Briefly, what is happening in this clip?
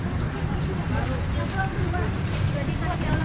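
Busy street ambience: a steady low rumble of traffic under scattered background voices chattering.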